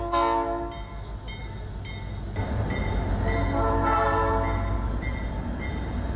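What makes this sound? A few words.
freight train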